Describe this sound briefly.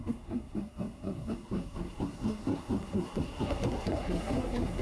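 Austerity 0-6-0 saddle tank steam locomotive working a train.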